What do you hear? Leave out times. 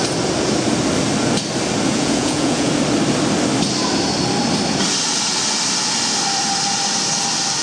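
GWR Prairie 2-6-2T steam tank locomotive running into a station platform, with a loud, steady hiss of escaping steam.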